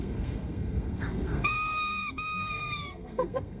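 A squeaky pet toy being squeezed: two loud, high squeaks of steady pitch back to back, lasting about a second and a half in all.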